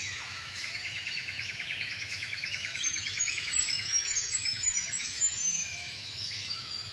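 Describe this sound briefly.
Tropical rainforest dawn chorus: many birds singing and calling at once in a dense layer of chirps, whistles and quick sweeping notes, with eastern whipbird and rufous whistler among the singers.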